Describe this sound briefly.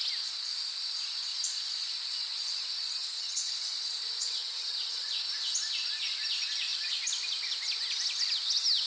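Outdoor insect and bird ambience.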